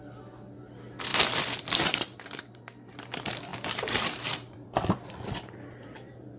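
Brownie mix packaging crinkling as the box and the pouch of mix inside it are handled and opened, in three bursts about a second apart.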